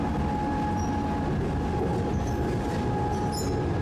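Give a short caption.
Electric tram in motion: steady running noise of wheels on rails.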